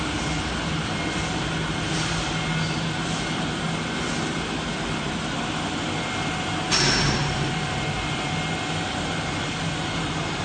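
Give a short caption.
Four-colour flexographic paper printing press running steadily, a mechanical drone with a low hum and a faint high whine.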